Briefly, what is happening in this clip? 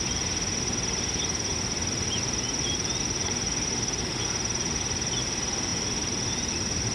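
Insect chorus, crickets or similar, holding one steady high-pitched drone over a low, even background rumble, with faint short chirps scattered through it.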